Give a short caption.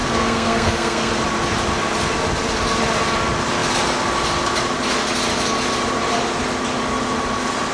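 Large mobile crane's engine running steadily during a lift: a constant mechanical hum with several held tones.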